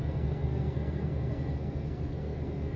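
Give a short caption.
Mercedes-Benz Conecto city bus under way, heard from the passenger cabin: the steady drone of its OM 457 hLA inline-six diesel together with road noise.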